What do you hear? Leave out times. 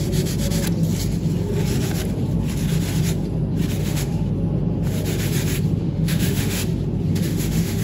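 A folded paper towel wet with paint thinners being rubbed over an anvil's surface in repeated wiping strokes.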